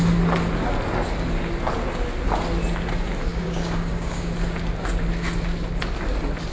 汐止火車站, New Taipei City - At the train station
New Taipei City, Taiwan, 4 November 2012